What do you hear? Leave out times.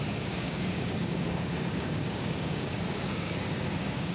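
A motorcycle riding along a road: steady engine noise under loud wind rush on the microphone.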